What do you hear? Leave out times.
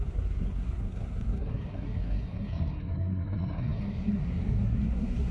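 Slow city traffic: car and truck engines running in a steady low rumble as vehicles creep forward.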